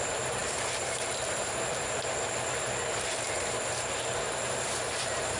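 Steady background noise: an even hiss with a constant high-pitched whine and a low hum, broken only by a couple of faint clicks.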